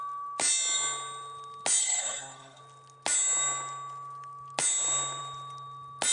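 A Ruger Security Six revolver fired five times in slow double action, about one and a half seconds apart. Each shot is followed by a metallic ringing that lasts until the next one.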